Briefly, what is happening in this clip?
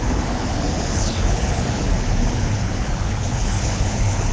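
Steady low rumble of idling cars and traffic, with a few soft rushing swells of noise.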